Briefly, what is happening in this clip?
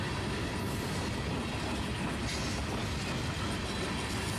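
Freight train's tank cars and covered hopper cars rolling past: a steady, loud rumble of steel wheels on rail, with clicking over the rail joints and occasional sharp clanks.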